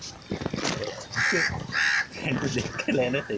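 Boys' voices calling and shouting, with two short harsh calls about a second and a half and one and a half seconds in.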